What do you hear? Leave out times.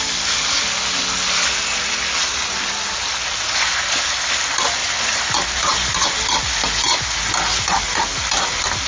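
Raw chicken pieces sizzling in hot oil with onions in a wok, a steady frying hiss. They are stirred.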